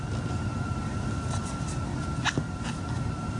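Steady low background hum with a faint steady whine above it. A few faint clicks and one short chirp come about two-thirds of the way in.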